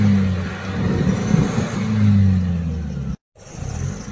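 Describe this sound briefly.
Nissan Patrol Y61's ZD30 four-cylinder turbodiesel revving up and down over and over, with the hiss of spinning mud tyres throwing mud and water.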